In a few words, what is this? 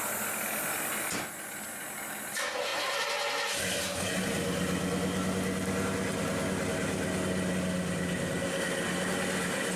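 truck engine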